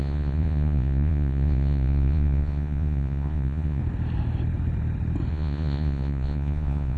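Honda CBF 1000 inline-four motorcycle engine running at low revs with a steady low note, the bike moving slowly; a short hiss comes near the end.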